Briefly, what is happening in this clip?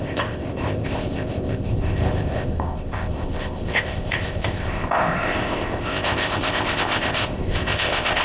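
A stiff brush and a metal tool scrubbing and scraping caked dirt off a bicycle's bottom bracket shell and cup.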